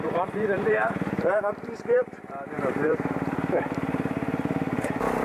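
Motorcycle engine idling with a steady, even beat under people talking. About five seconds in it gives way to a motorcycle engine running louder on the move.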